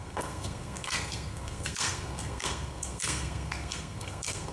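Translucent slime pressed and kneaded by hand, giving a string of sharp pops and clicks, about one every half second, loudest about two and three seconds in.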